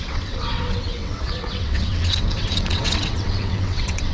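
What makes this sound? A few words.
cat eating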